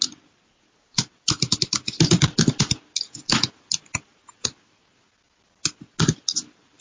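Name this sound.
keyboard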